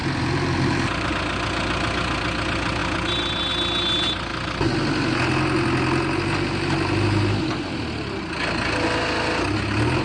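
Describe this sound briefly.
JCB 3DX backhoe loader's diesel engine running, its revs stepping up and down as the machine works.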